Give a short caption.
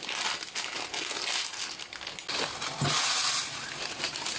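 Instant-noodle cooking at a gas stove: a plastic noodle packet crinkling and rustling, with clinks of a stainless steel pot and utensils and several sharp knocks.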